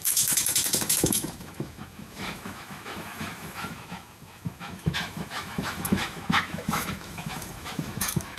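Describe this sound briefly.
A dog just out of a bath rubbing himself along a leather couch and the carpet, panting.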